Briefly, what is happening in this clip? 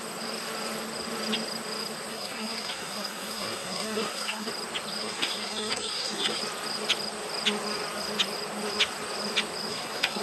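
Bees buzzing steadily over the flowers, with a continuous high-pitched insect trill above them and scattered faint clicks.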